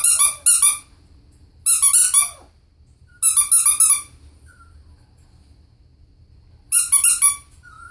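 A squeaky plush toy squeezed in four quick bursts of rapid, high-pitched squeaks.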